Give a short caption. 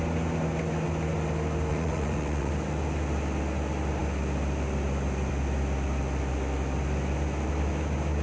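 Vehicle engine and road noise heard from inside the cabin while driving slowly, a steady hum with a low rumble.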